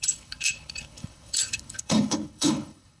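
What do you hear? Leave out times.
Steel pipe wrench clinking and knocking against the outboard gearcase's driveshaft and housing as it is fitted, taken off and set back on: irregular metallic clanks.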